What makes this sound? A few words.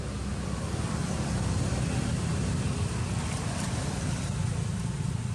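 vehicle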